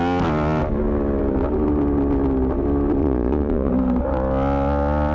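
Yamaha R1 inline-four sport bike engine pulling under throttle, its revs climbing and falling sharply at gear changes about half a second in, around four seconds in and just before the end.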